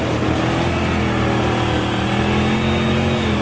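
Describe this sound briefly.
Can-Am Outlander 1000 XT ATV's V-twin engine running under way, its pitch rising and falling again and again as the throttle is worked.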